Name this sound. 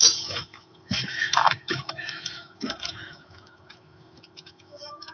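metal clinking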